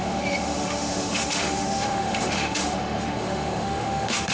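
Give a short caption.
John Deere compact tractor's diesel engine running steadily while it powers a 270B backhoe digging around a tree stump, with scattered clunks and knocks from the bucket and linkage working the ground and swinging.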